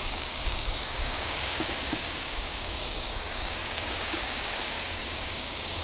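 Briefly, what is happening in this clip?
Softened ramen noodles sizzling in hot coconut oil on a Cuisinart 360 XL griddle's flat top.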